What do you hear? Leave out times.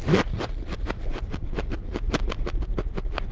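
Powdery freezer frost crunching as it is scooped up by hand and bitten and chewed right at a clip-on microphone: a dense run of fine crisp crackles with a few louder crunches.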